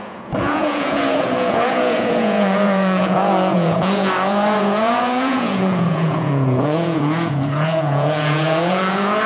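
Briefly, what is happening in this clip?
Rally car engines at full throttle, revving up and falling back again and again through gear changes as the cars drive the stage.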